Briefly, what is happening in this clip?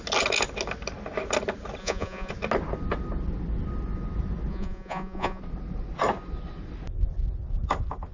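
Irregular metallic clicks and knocks of mounting fittings being handled and fastened onto a sailboat's stainless steel pushpit rail, over a low rumble.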